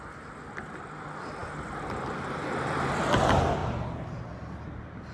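A motor vehicle passing close by on the bridge roadway: its tyre and engine noise builds over a couple of seconds, peaks about three and a half seconds in, then fades away.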